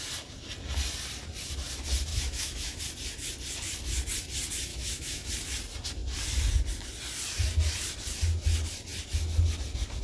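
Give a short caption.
Wad of paper towel wiping oil across the steel cooktop of a Blackstone griddle in repeated scratchy strokes, with dull low bumps mixed in: spreading a thin coat of grease to season the surface.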